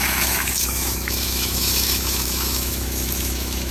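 Garden hose spraying a steady stream of water onto wet soil and mulch, filling the watering ring around a tree so the water soaks down, an even splashing hiss. A short click sounds just under a second in.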